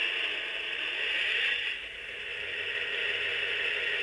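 QSI Quantum sound decoder in an HO-scale GP40-2 model locomotive playing its steady diesel idle through the model's small speaker, a constant hum with a high whine.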